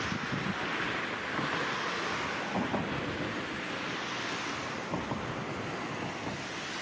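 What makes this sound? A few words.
river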